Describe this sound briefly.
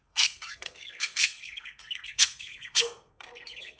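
Budgerigar warbling: a long, rambling run of chatter mixed with sharp clicks and high chirps, broken by a few short pauses.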